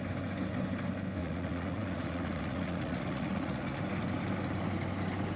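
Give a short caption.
Kubota DC70 combine harvester's diesel engine running steadily as the machine harvests rice, a constant low drone with a hum.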